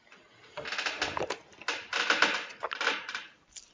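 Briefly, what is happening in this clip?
A man drinking: small clicks and handling noises.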